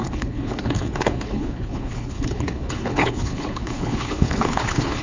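Plastic shipping bags crinkling and rustling as they are handled in a foam-lined box, with scattered light clicks and taps over a low steady hum.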